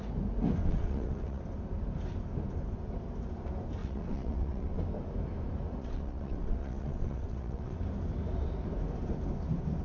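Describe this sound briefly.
Class 642 Desiro diesel multiple unit running, heard from the driver's cab: a steady low rumble of engine and wheels on the rails, with scattered clicks as the wheels pass over rail joints and points.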